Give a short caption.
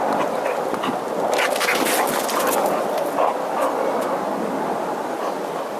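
A dog whimpering and panting.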